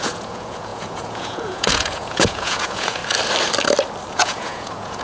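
Clamshell post hole digger striking into the soil: two sharp strikes about half a second apart, followed by a few fainter knocks and scrapes.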